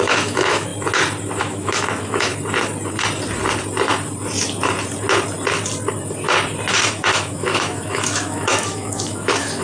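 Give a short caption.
Close-up biting and crunching of a brittle food.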